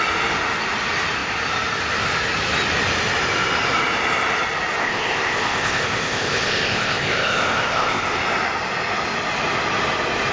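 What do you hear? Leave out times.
A freight train passes.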